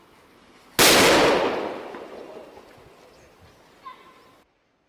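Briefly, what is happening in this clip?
Rassi bomb (rope-bomb firecracker) exploding inside a cabbage.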